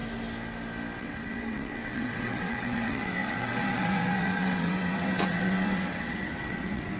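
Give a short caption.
Steady street traffic noise.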